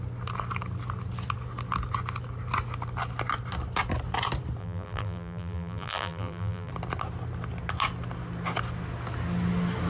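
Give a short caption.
A thin clear plastic container and its wires being handled: scattered small clicks and crinkles.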